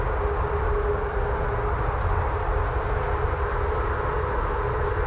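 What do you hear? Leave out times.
Steady mechanical rumble with a faint hum, the background noise of an indoor shooting range's machinery, such as ventilation or the target carrier.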